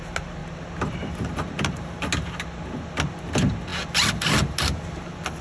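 Clicks, taps and rattles of small plastic and metal parts being handled at the bottom hinge of a refrigerator door. A few louder scraping rustles come about four to five seconds in.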